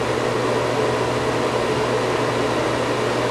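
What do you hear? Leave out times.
Air King ceiling exhaust fan running.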